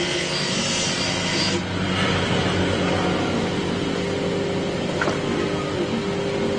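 Bench grinder sharpening a knife blade: for about the first two seconds the steel is held against the spinning stone with a harsh grinding hiss. Then the blade comes away and the grinder's motor and wheels spin on alone with a steady hum.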